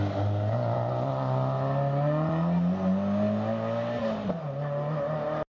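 Small hatchback rally car's engine accelerating hard out of a hairpin. Its pitch climbs steadily, then drops suddenly at a gear change about four and a half seconds in. The sound cuts off abruptly near the end.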